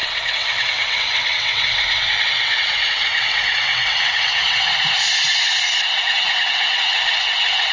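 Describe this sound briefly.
OO gauge model Class 47 diesel locomotive and its coaches running along the track towards the microphone: a steady mechanical rattle and whir of the model's wheels and drive that grows louder as it approaches.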